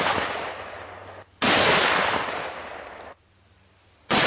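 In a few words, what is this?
rifle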